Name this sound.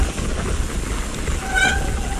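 bike brakes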